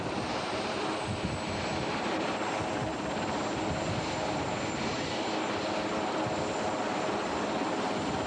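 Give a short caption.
Marine One, a Sikorsky VH-3D Sea King, with its twin turbine engines and main rotor running just after touchdown.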